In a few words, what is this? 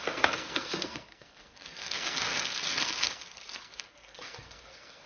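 paper bag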